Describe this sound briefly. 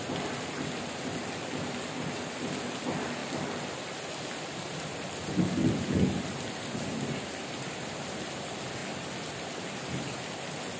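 Heavy rain pouring steadily onto corrugated metal roofs and leaves.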